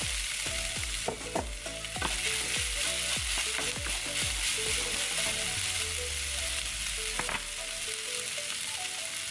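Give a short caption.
Rice, green beans and garlic frying in oil in a nonstick frying pan, a steady sizzle while a wooden spatula stirs and scrapes through the rice, with frequent small taps against the pan.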